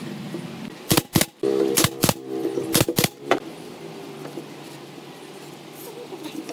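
Pneumatic brad nailer firing six nails in three quick pairs, each shot a sharp crack, with a low hum under the middle shots.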